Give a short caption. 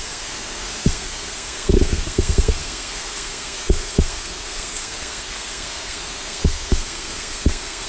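Computer mouse clicks, dull and faint, over a low steady hum.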